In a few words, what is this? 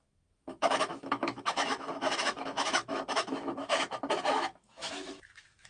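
hand file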